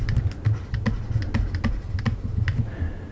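Pen or stylus tapping and scratching on a tablet writing surface during handwriting: a faint run of light, irregular clicks, several a second, over a low steady hum.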